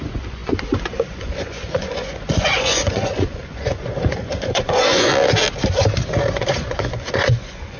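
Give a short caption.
Low, steady rumble of a car driving, heard inside the cabin.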